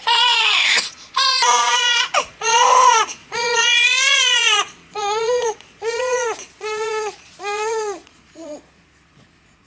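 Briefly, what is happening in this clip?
One-month-old baby crying in a string of short wails that rise and fall in pitch.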